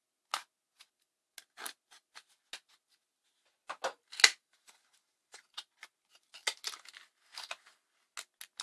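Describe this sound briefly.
Small cardboard box being opened by hand: the sealing tape cut and the flaps pried open, heard as scattered short snips, scrapes and taps.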